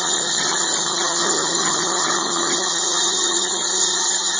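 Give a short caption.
MSH Protos 500 electric RC helicopter in flight: its brushless motor and main gear whine steadily with the hum of the spinning rotor blades.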